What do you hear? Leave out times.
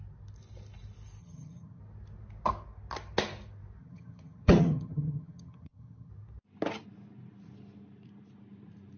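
Glass bowls and a plastic bottle knocked and set down on a foam mat several times.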